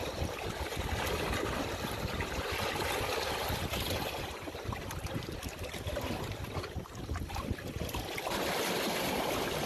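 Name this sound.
running water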